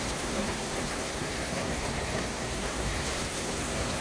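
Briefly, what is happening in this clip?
Heavy rain pouring steadily onto lawns, trees and a paved road.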